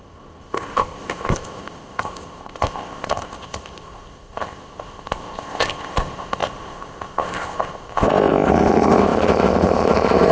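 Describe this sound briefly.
Chainsaw cutting through the remaining hinge wood to free a rigged limb.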